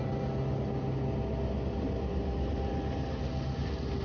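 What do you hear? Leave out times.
A diesel locomotive runs slowly past at close range.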